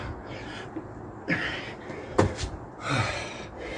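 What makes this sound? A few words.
breathing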